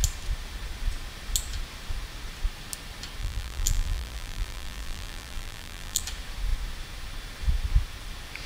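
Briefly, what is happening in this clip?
Computer mouse clicking: a dozen or so single sharp clicks at irregular intervals, over a faint low rumble.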